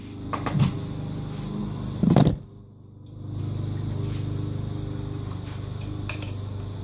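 Hand tools being handled as a 19 mm socket is fetched: a few light clinks, then a louder metal clatter about two seconds in, over a steady low hum.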